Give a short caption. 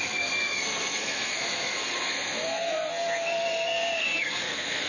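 Ground fountain firework hissing steadily as it sprays sparks.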